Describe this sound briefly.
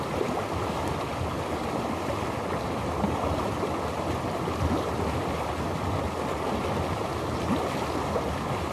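Steady rush of flowing water from a mountain stream.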